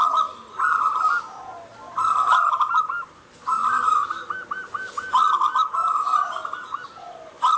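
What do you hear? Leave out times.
Zebra dove (local perkutut) singing.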